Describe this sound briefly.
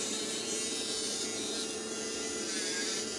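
Promed 520 de Luxe electric nail drill running with a steady whine as its bit files a false nail tip on a practice hand. A higher grinding hiss cuts in and out several times as the bit touches and lifts off the nail.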